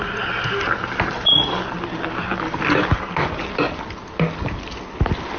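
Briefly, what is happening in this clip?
Wooden spoon mixing noodles into a wet tomato and meat sauce in a pan: wet squelching and sloshing, with irregular sharp knocks of the spoon against the pan.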